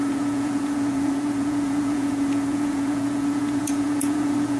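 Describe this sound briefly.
Steady low electrical hum.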